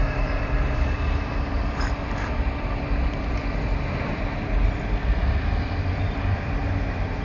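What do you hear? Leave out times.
Truck-mounted mobile crane's diesel engine running steadily under load as it holds a steel beam, with a few short metallic knocks.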